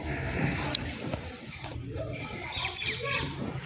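Farmyard background: a faint murmur of distant voices, a sharp click about a second in, and a cluster of short high chirps near the end.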